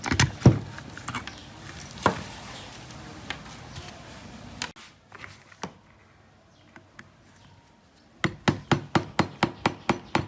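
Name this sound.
hand tools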